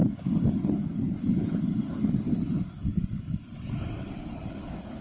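Wind buffeting the microphone: an irregular, gusty low rumble over a faint steady hiss.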